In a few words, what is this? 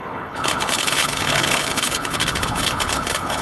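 welder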